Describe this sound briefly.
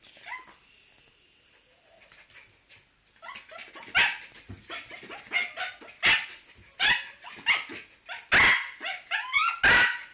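A silky terrier barking over and over in short, sharp, high yaps, with whining between them, demanding something it wants from the desk.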